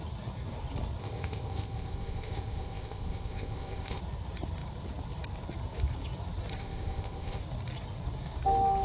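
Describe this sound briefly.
Outdoor handheld-camera sound: a steady low rumble of wind on the microphone, with scattered sharp clicks and a few louder knocks.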